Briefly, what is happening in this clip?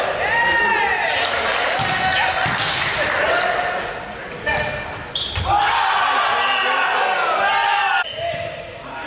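Indoor volleyball play: the ball being struck by hands and hitting the hardwood floor in repeated sharp smacks, with players shouting to each other, all echoing in a large gym hall.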